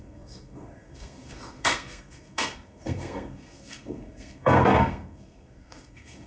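Kitchen handling noises: a few light knocks and clicks, then one loud thud about five seconds in.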